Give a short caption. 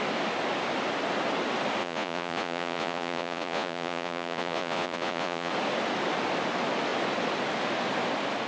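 Steady, even hiss of sea surf washing onto the beach, with no single wave or passing train standing out.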